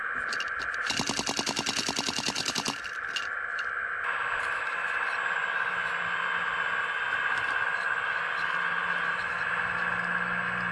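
Hydraulic pump of a radio-controlled scale construction machine whining steadily. About a second in, a rapid clatter of about ten strikes a second runs for roughly two seconds, and from about five seconds a lower hum joins the whine.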